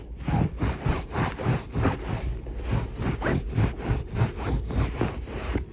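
A cloth rubbed briskly back and forth over woven fabric sofa upholstery to wipe off dust, a steady scratchy swish of short strokes, about three a second.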